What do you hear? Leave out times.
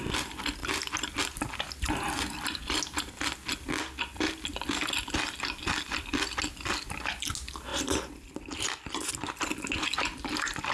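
Close-miked eating: irregular chewing and crunching of spicy hot pot and coriander kimchi, with sips of broth taken from a wooden spoon.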